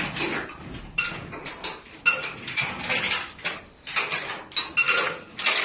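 Steel feed barrier rattling and knocking as bulls move their heads through it: a string of short, irregular clanks, about two a second.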